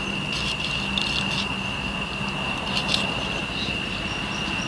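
A steady, high-pitched trill of night insects, with a few short scrapes of a kitchen knife working a snakehead fish on a wooden cutting board, about half a second in, around one and a half seconds in, and again at about three seconds.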